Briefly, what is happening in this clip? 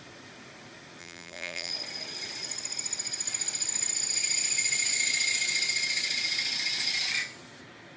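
CNC plasma cutting and drilling machine at work over a steady mechanical hum.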